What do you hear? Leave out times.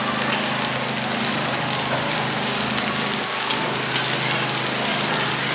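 Heavy rain pouring onto a flooded flat rooftop: a steady hiss with a dense patter of drops splashing into the standing water.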